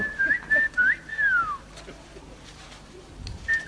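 A person whistling a tune: a run of short notes ending in a falling glide, then a pause and one long held note near the end.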